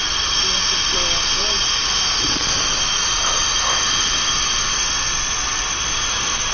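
Steady high-pitched hiss, even and unchanging throughout.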